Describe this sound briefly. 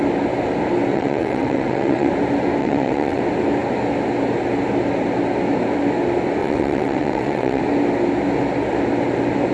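Steady low droning noise with a constant hum, unchanging throughout.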